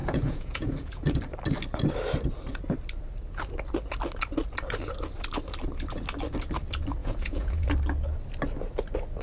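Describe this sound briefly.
Close-miked chewing of a handful of rice and fried fish: a dense run of wet, clicky mouth and lip sounds over a steady low hum.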